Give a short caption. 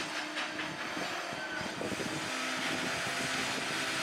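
Liebherr LR11000 crawler crane working.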